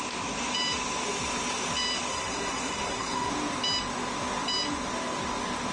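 Aixun H314 hot air rework station running, its blower giving a steady rushing hiss with a faint hum, while the unit beeps briefly four times as its buttons and air knob are pressed.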